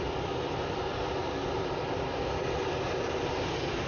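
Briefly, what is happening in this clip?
Steady engine drone with a constant low hum, running without a break.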